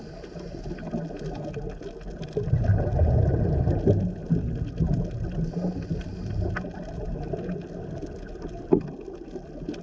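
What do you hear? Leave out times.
Underwater scuba breathing.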